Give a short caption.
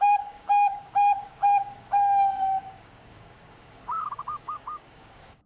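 Zebra doves (Bangkok-bred perkutut) cooing, at least two birds at different pitches. Each phrase is a quick run of about ten short coos. The lower bird's phrases end on a drawn-out note.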